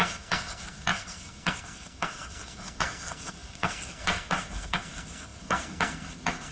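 Chalk writing on a blackboard: irregular sharp taps and short scratches as the chalk strikes and moves across the board, a few strokes a second.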